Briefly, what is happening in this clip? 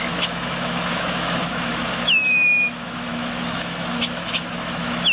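Red-winged blackbird calling.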